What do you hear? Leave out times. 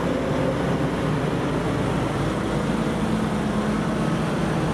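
Heavy diesel lorries, tractor units and a tipper, driving slowly past one after another with their engines running steadily.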